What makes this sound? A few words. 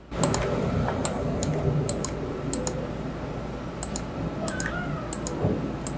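computer mouse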